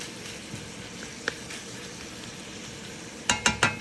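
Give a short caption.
Chopped bacon sizzling in a wok.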